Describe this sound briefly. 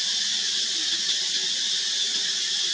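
Insect chorus, most likely cicadas, droning steadily and high-pitched without a break.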